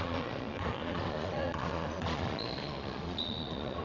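Basketball bouncing on an indoor court floor as it is dribbled: about five sharp bounces in the first two and a half seconds, echoing in a large gym hall.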